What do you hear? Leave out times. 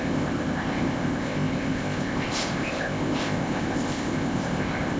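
Steady rumble and hiss of a passenger train running, heard from inside the car.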